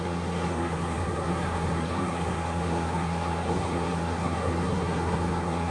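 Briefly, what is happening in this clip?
Kubota BX23S compact tractor's three-cylinder diesel engine running steadily, driving its front-mounted snowblower, heard from inside the tractor's cab.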